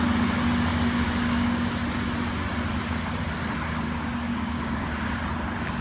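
Hunter railcar set, a diesel multiple unit, pulling away from the station: its diesel engines drone at a steady pitch and slowly fade as the train moves off.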